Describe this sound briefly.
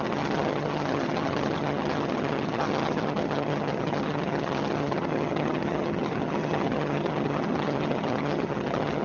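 Steady rush of running noise from a train moving at speed, heard at an open window, with wind buffeting the microphone.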